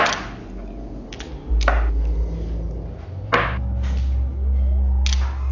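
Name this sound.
knocks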